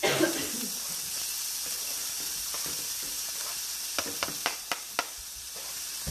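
Chopped shallots sizzling in hot oil in a frying pan, a steady hiss. About four seconds in come a handful of sharp taps as the last pieces are knocked off a plastic cutting board into the pan.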